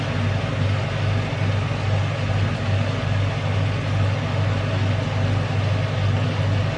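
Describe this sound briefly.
A steady, low machine hum, unchanging throughout, with a strong deep tone near 100 Hz and a fainter even haze above it.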